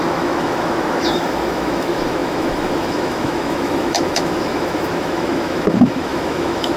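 A steady low hum runs throughout. Two sharp clicks come about four seconds in, then two heavier knocks against the RV's rear wall just before six seconds in, the loudest sounds here, as hands and a hand tool are worked at the wall.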